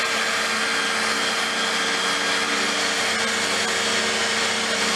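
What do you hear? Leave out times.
DeWalt random orbital sander running steadily with a high whine, its pad working over the galvanized sheet-metal top of a trunk to sand through a brown stain.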